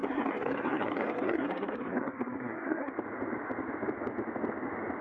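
Steady rushing road and wind noise of a moving car.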